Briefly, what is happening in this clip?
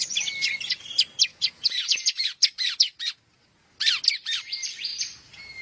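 Small warbler singing a rapid, dry chatter of quick high notes in long runs, broken by short pauses.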